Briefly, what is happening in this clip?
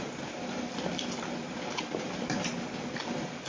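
Fingers squishing through a plate of oily chicken noodles and mouth sounds of chewing and slurping, with scattered short wet clicks and smacks over a steady low hum.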